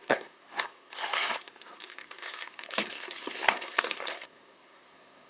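Two sharp clicks from the small cardboard toy box being opened, then a clear plastic bag crinkling as it is handled, stopping suddenly about four and a half seconds in.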